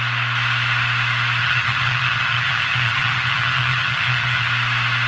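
Hitachi Deskstar 7K400 hard drive (7200 rpm) spinning steadily at full speed: an even hum with a hiss above it.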